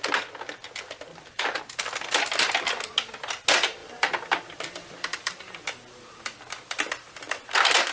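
Small plastic clicks and rattles from a Nerf sniper blaster being handled and readied, irregular, with one louder sharp click about three seconds in and a quick cluster of clicks near the end.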